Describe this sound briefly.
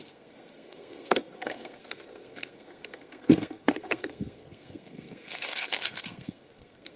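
Plastic scoop digging wet, reconstituted water-retaining gel granules out of a plastic bucket and tipping them onto compost in other plastic buckets, with scraping and sharp knocks of the scoop against the bucket rims.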